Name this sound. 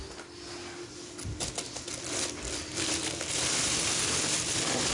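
plastic bag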